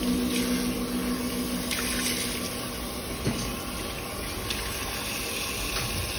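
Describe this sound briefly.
Water running from a salon shampoo-bowl hand sprayer, rinsing hair over the basin: a steady rushing hiss.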